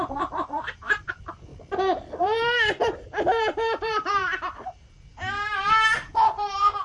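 A young child laughing in high-pitched runs, with a longer stretch of laughter about two seconds in and another around five seconds in.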